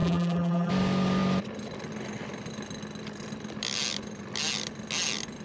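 Boat motor running loud and steady, cut off abruptly about one and a half seconds in; a quieter steady motor hum follows, with three short hissing bursts about a second apart near the end.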